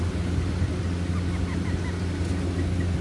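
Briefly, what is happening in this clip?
A steady low hum, the loudest sound.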